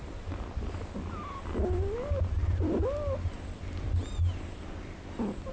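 A mother cat and her four-day-old kittens mewing: about five short, wavering calls that bend up and down in pitch, one of them thin and very high, while she licks the kittens. A low rumble runs underneath.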